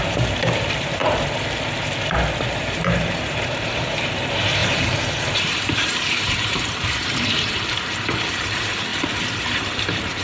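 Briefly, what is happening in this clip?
Ground meat sizzling as it browns in a pan.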